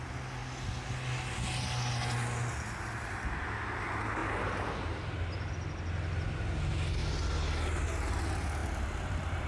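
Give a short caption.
Road traffic: several cars pass one after another, each rising and fading, over a steady low engine hum.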